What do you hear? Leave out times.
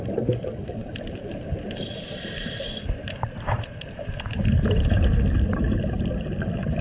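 Underwater scuba breathing heard through a camera housing.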